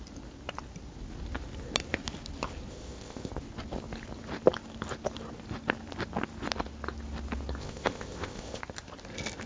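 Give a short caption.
Close-miked chewing of bread dipped in white beans in tomato sauce, with many irregular sharp mouth clicks and smacks.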